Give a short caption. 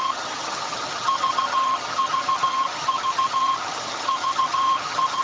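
Morse code from the SAQ transmission of the 1924 Alexanderson alternator, heard as a keyed beeping tone of dots and dashes at one steady pitch, over constant background noise.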